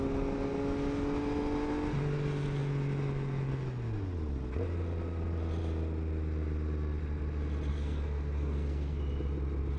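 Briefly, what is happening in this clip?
Motorcycle engine with wind noise: running at road speed.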